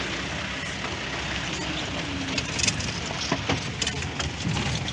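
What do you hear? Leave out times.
A 4x4 jeep's engine running as it drives over a rough, stony track, heard from inside the cab. Frequent knocks and rattles from the jolting body and top ride over the steady engine rumble.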